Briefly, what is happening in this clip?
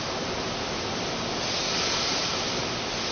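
Brooms sweeping a tiled pavement.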